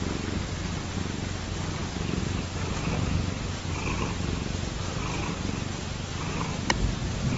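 Domestic cat purring softly right at the microphone, a steady low rumble, with one faint click near the end.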